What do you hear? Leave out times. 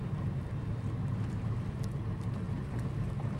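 Boat engine running steadily underway: a constant low hum that holds at one level.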